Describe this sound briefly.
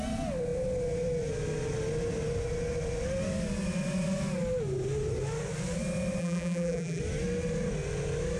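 FPV quadcopter's electric motors and propellers heard from the on-board camera: a loud whine that keeps rising and falling with the throttle, over heavy prop wash and wind rush.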